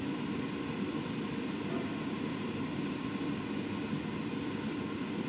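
Kitchen exhaust fan running steadily, a constant even rushing noise.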